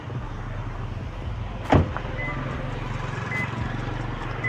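A vehicle engine idling with a steady low hum. There is a single sharp knock about two seconds in, and three short high chirps come later.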